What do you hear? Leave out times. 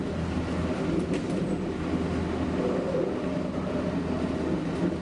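Kintetsu 1252 series electric train running at speed: a steady rumble of wheels on rail with a low hum, and a couple of sharp clacks over rail joints.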